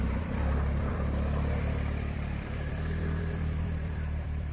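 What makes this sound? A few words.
motorcycle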